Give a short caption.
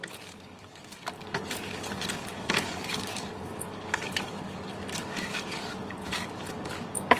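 Wooden spatula stirring whole crab pieces in a wok, the shells clacking and scraping against each other and the pan in irregular knocks over a steady hiss.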